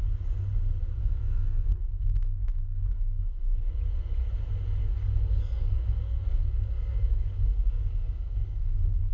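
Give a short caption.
Steady low rumble of a car on the move, made up mostly of wind buffeting the camera's microphone and road noise.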